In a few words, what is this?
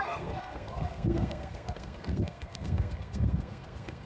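footsteps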